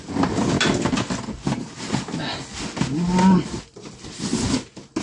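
Scuffing and handling noises, a short low moaning voice about three seconds in, then one loud knock near the end.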